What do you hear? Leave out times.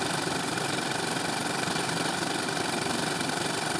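Portable concrete mixer running steadily: its small engine drives the rotating drum through a belt and pulley.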